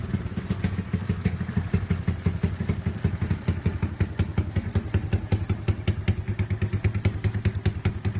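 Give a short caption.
Honda Wave S 125's single-cylinder four-stroke engine idling loudly through an aftermarket PMC conical exhaust pipe, with a steady, evenly pulsing beat and no revving.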